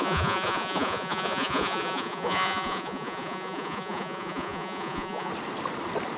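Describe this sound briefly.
Shallow river flowing steadily over rocks.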